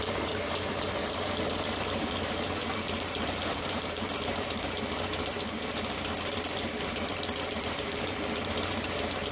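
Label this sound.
truck engine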